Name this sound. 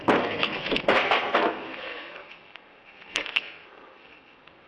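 static noise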